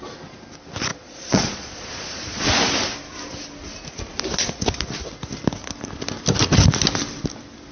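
Handling noise of a phone being moved about in the hand: scattered knocks and clicks with rustling, the sharpest knock about one and a half seconds in and a close run of knocks near the end.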